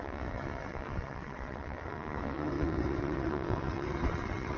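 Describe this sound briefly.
Wind rushing over the microphone with a Honda commuter motorcycle engine running at cruising speed on a highway.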